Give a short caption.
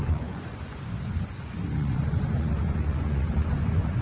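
Rushing floodwater of a muddy river in spate: a steady, loud noise of churning water.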